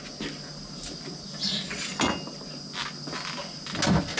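Knocks and a short clatter as a cover is being closed, a sharp knock about two seconds in and a louder one near the end, over a faint steady high whine.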